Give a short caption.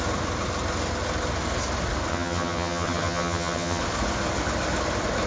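Small shunting locomotive's engine running steadily with a low rumble as it pulls a short train of old passenger carriages at walking pace.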